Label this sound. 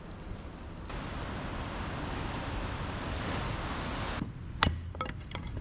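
firewood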